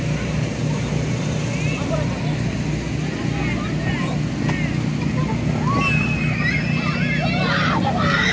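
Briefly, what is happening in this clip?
Steady hum of the electric blower fan that keeps an inflatable bounce slide up.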